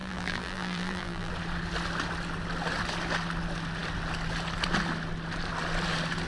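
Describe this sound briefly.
Wind and choppy lake water lapping at a rocky shore, with a steady low hum underneath.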